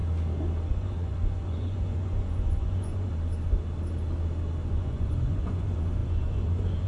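Steady low rumble of a gas burner running on high flame under a large kadhai, with a few faint knocks of a ladle mashing fried potato balls into tomato masala.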